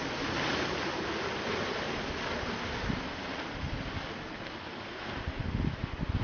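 Large woven bulk bag dragged across a gravel drive: a steady scraping hiss that rises as the pulling starts and eases as the bag moves away. Low wind rumble buffets the microphone near the end.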